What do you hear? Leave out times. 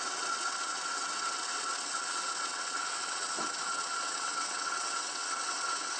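Self-shielded flux-cored arc welding with E71T-8 (NR-232) wire: the arc burns steadily as a horizontal fillet weld is run, a continuous even hiss with a thin steady whine above it.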